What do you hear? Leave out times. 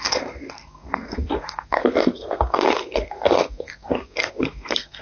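Pizza being bitten and chewed close to the microphone: crunching and many sharp mouth clicks in quick, irregular succession, with softer chewing in between. A faint steady low hum runs underneath.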